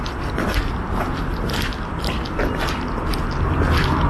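Footsteps on a paved sidewalk, a gritty scuff about twice a second, over a low rumble of street traffic that grows louder near the end.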